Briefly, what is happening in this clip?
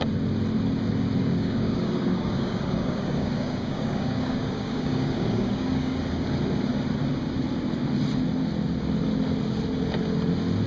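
Outboard motors of fishing boats running at high speed as boats go by one after another.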